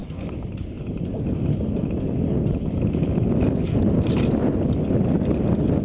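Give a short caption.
Wind rumble on the camera microphone mixed with the rattle and tyre noise of a downhill mountain bike rolling fast over a dirt trail, with scattered clicks and clatters from bumps.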